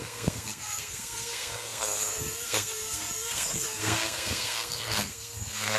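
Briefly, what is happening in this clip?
JR Forza 450 electric RC helicopter flying with EDGE 353 mm main rotor blades: a steady motor and gear whine with rotor whoosh. The pitch wavers up and down as the headspeed dips and recovers under the manoeuvres.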